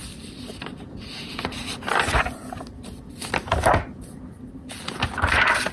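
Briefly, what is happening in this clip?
Pages of an old bound stamp journal being turned by hand.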